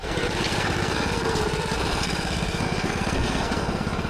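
A small engine running steadily with a fast, even beat, coming in suddenly just after the start.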